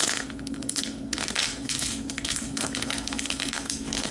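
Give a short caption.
Foil trading-card pack wrapper crinkling as it is torn open and peeled back.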